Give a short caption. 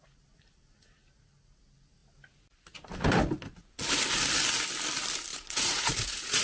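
Kitchen prep sounds: a few light clicks of chopsticks on a ceramic ramekin.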